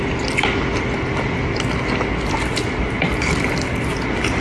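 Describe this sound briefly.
Eating sounds as spaghetti and fried chicken wings are chewed and bitten: scattered wet clicks and smacks, a few of them louder, over a faint steady hum.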